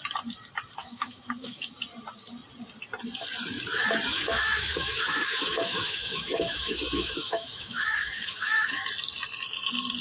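A long-handled ladle stirring and scraping in a clay pot, with many small knocks against the pot, while the contents sizzle in hot oil over a wood fire. The sizzling hiss grows louder about three and a half seconds in.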